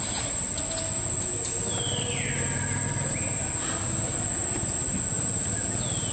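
Outdoor ambience: a steady low rumble under a constant high-pitched whine, with a falling whistled call about one and a half seconds in and another near the end.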